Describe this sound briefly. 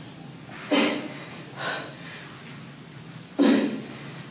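A woman's effortful, forceful exhales during a weighted exercise.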